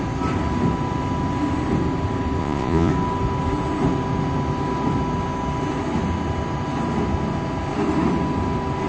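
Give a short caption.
LVD Strippit V20-1525 CNC turret punch press running through its program: a steady machine hum with a constant high whine, swelling briefly a few times.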